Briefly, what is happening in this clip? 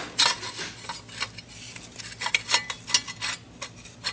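Scattered metallic clinks and taps as a small sheet-metal shield over a transmission's electrical connector is fitted and bolted on with a socket wrench.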